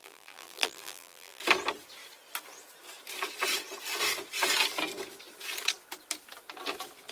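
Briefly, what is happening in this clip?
Sickle-knife blade chopping bamboo: scattered knocks and rattling of bamboo slats.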